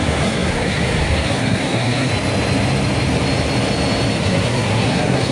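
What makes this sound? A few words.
turboprop engine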